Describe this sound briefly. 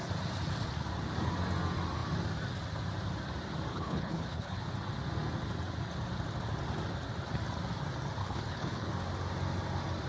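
Vehicle engine running as it drives through a flooded road, with water hissing and splashing around the wheels.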